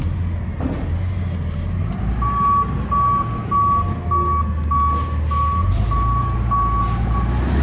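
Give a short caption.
Diesel engine of a side-loading yard-waste garbage truck running and revving as it backs up and pulls away.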